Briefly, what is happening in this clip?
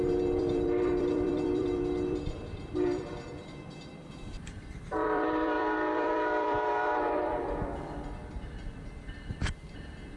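Amtrak passenger train's locomotive horn sounding a series of long blasts with short toots between as the train approaches.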